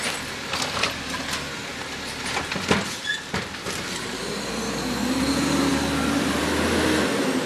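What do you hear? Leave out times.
Diesel engine of an automated side-loader garbage truck.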